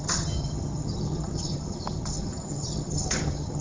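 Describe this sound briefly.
Outdoor garden ambience.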